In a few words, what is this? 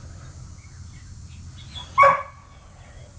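dog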